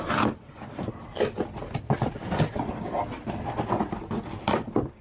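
Cardboard shipping box being handled and moved by hand: irregular scrapes, taps and rustles of cardboard, with several sharper knocks, the loudest about one and a half seconds in and near the end.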